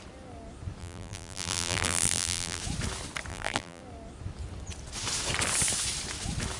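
A loud crackling rustle of dry leaf litter as an unseen animal dashes through the undergrowth. It is heard twice, each rush lasting about a second and a half. The family thought it sounded like a snake.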